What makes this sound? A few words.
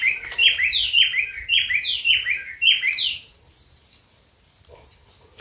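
bird; wood chopping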